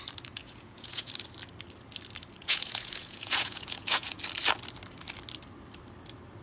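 Foil trading-card pack wrapper being torn open and crinkled by hand: a run of sharp crackles that is loudest in the middle and stops about four and a half seconds in, leaving only a low steady hum.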